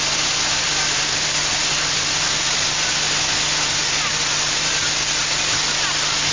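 Steady, even hiss like static, with a faint low hum underneath and a few faint, short chirp-like glides.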